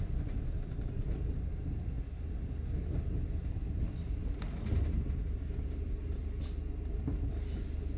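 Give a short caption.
London double-decker bus on the move, heard from inside.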